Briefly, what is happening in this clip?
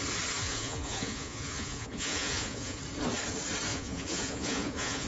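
Soft, irregular swishing and squishing of food being handled in the kitchen.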